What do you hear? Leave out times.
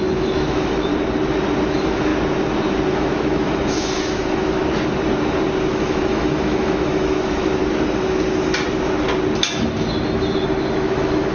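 A trawler's deck machinery runs steadily with a droning hum while the winch hauls the warp and heaves the steel trawl door up to the gallows block.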